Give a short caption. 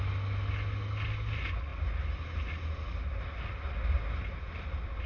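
Wind buffeting the microphone of a camera on a moving motorcycle, with the Yamaha XJ600 Diversion's air-cooled inline-four engine running underneath.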